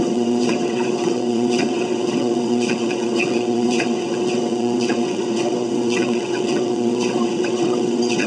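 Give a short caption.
Home treadmill running.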